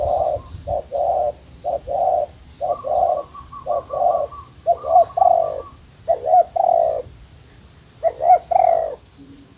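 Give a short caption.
Spotted dove cooing: a run of short phrases of low coos, each of two to several notes.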